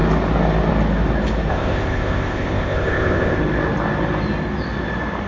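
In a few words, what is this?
helicopter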